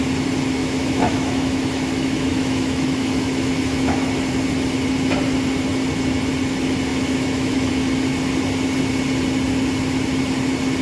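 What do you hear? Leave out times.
Heavy-haulage truck's diesel engine running at a steady speed with a constant hum, driving the winch that hauls a Class 47 locomotive onto the low-loader trailer.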